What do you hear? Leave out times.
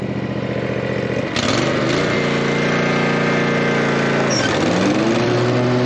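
Dixon zero-turn mower's engine running loud while a newly fitted deck belt is tested.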